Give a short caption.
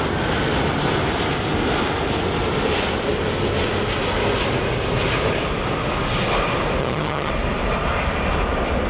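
Boeing 747-200 (VC-25A) on landing approach with gear down.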